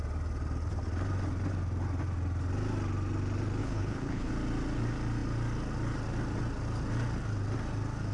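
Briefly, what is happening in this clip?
Engine of a small off-road vehicle running steadily under way, its pitch wavering only slightly.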